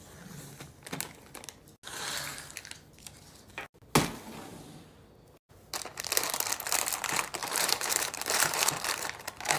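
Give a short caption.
Plastic snack wrappers and small candy packages crinkling as they are handled and set one by one into a plastic basket, in stretches of rustling with a few sharp taps in between.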